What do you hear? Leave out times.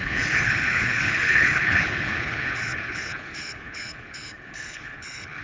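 Wind rushing over the microphone of a paraglider in flight, with a paragliding variometer beeping rapidly in repeated bursts, its climb tone as the glider gains height.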